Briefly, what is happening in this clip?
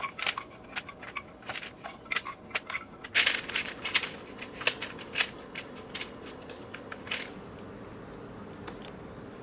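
Walnuts boiling in a pot of water on the stove, a steady hiss and hum.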